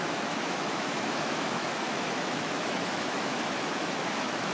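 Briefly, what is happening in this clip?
Rushing whitewater of the Niagara River rapids below the gorge trail, a steady, unbroken wash of water noise.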